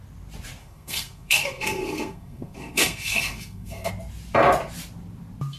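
A few clattering knocks and short scrapes of kitchen items being handled and set down, about four separate bursts spread over several seconds.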